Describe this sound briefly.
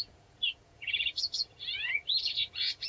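Blyth's reed warbler singing: a long, continuous run of varied short phrases of high, gliding notes, with motifs repeated several times in a row and short pauses between phrases.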